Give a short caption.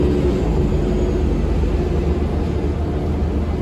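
Eldorado National Axess transit bus running, heard from inside the cabin: a steady engine and road rumble. Its pitch rises and falls a few times.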